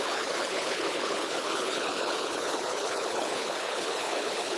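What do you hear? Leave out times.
Rushing water of a shallow rocky stream tumbling over stones.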